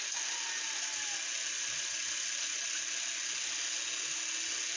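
Coconut-milk stew boiling hard in a wok, a steady hiss with a single sharp click about a third of a second in.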